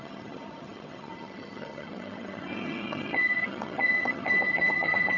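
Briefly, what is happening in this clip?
Videocon Pearl Supreme washing machine control panel beeping as its buttons are pressed.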